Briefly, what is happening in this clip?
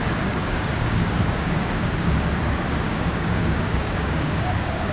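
Steady rain falling.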